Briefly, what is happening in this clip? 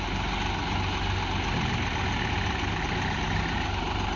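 Swaraj 735 FE tractor's three-cylinder diesel engine running steadily close by at a low, even speed, with other tractor diesels running behind it.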